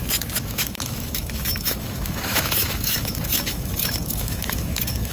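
Knife blade scraping the singed hair off a fire-charred goat's head: irregular short scratchy strokes and clicks.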